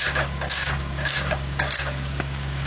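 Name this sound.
metal parts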